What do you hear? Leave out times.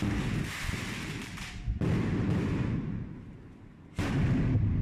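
A street firecracker battery going off.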